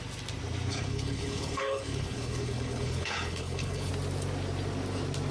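A motor vehicle's engine runs close by as a steady low rumble that builds about a second in and eases off near the end. A short pitched toot sounds about two seconds in, and a single clank comes a little after three seconds.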